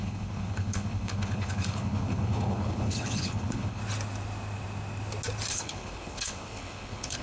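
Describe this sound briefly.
Scattered light clicks, taps and scrapes of hands loading a .50 caliber BPI Buckhorn muzzleloading rifle at the muzzle.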